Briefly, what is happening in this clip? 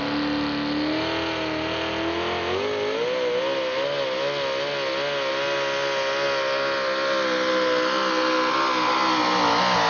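Supercharged 650-cubic-inch big-block V8 of a 1995 Chevy modified 4x4 pulling truck at full throttle, dragging a pulling sled.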